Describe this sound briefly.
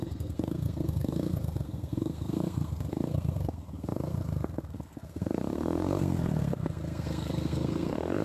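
A mini dirt bike's 150 cc Honda Bros single-cylinder four-stroke engine, breathing through a newly fitted aftermarket sport exhaust tip, being ridden hard. It sounds loud, and its pitch rises and falls over and over as the throttle is opened and shut.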